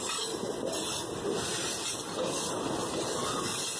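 Loaded grain hopper wagons of a long freight train rolling past close by: a steady rushing rumble of wheels on rail, with several irregular clacks as the wheels pass over the rail joints.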